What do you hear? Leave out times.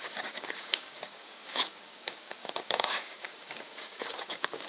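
Origami paper rustling and crinkling as hands fold and crease it: irregular small crackles and ticks, with a few longer rustles.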